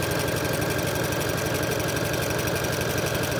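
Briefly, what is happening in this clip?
Electric sewing machine with a walking foot running steadily at a fast speed setting, stitching a test seam in knit fabric with rapid, even needle strokes.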